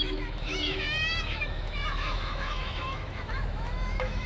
Saundatti, Crossroads, Children and percussions
India, Karnataka, Saundatti, crossroads, horns, children, percussions